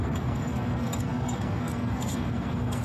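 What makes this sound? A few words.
traffic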